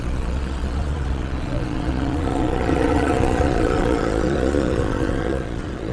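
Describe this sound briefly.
Passing road traffic: a steady rumble of cars and motorcycles going by.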